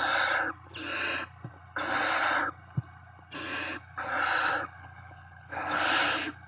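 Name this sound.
barn owl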